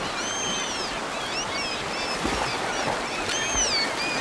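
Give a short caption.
Shallow river water running steadily, with birds calling over it again and again in short, high, arching calls.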